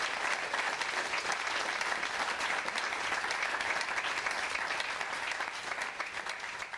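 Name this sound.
audience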